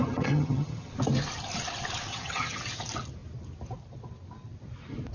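Rice-washing water poured from a bowl into a steel pot of cut bamboo shoots, a faint splashing and dripping that dies away about three and a half seconds in.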